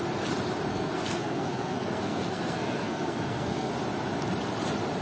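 Steady rushing of river water pouring through the open sluice gates of a weir.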